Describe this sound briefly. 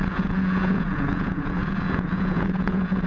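Two-stroke gasoline engine of a Losi DBXL 1/5-scale RC buggy, heard from a camera mounted on the car, running hard at high revs with its pitch wavering as the throttle changes. Under it are the rush of tyres through grass and short knocks as the buggy hits bumps.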